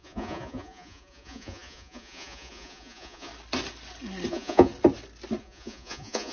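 Packaging crinkling and irregular clicks and knocks of kitchen storage container pieces being handled, with sharper, more frequent knocks in the second half.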